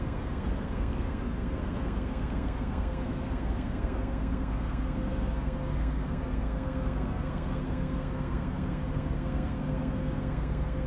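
Steady drone of large-ship machinery on deck while under way: a few constant hum tones over a low rumble.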